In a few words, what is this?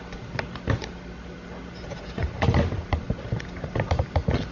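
chopsticks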